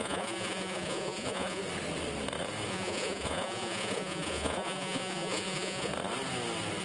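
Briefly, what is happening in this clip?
Racing kart engines revving hard and dropping off again and again through the corners.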